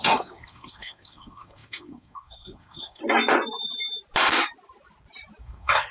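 A steel spoon stirring, scraping and tapping in a frying pan, with scattered clinks of steel utensils and a brief metallic ring in the middle. The loudest sound is a sharp double knock about four seconds in, and a smaller knock comes near the end.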